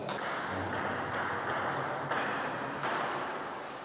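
Table tennis rally: the ball clicking off rubber paddles and the Joola tabletop, about six sharp hits in the first three seconds, each one echoing in a gym hall.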